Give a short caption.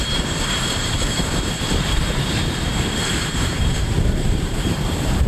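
RAAF F/A-18 Hornet jets taxiing at low power, their General Electric F404 turbofans giving a steady high-pitched whine over a low rumble.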